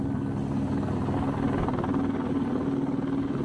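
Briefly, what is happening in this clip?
Helicopter hovering close overhead on a long-line sling, its rotor and turbine running in a steady whir.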